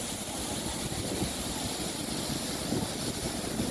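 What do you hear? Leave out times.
Steady low rumble of outdoor city background noise, uneven and fluttering, with no clear single source.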